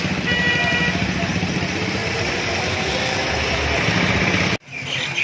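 Steady outdoor road-traffic noise with a motor running, a low rumble throughout. It cuts off suddenly near the end.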